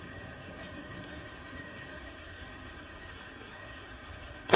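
Steady rain falling on a surface, with one sharp, loud crack about four and a half seconds in.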